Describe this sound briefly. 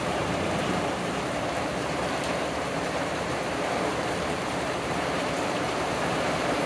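Heavy thunderstorm rain pouring down steadily, an even hiss of downpour through the trees.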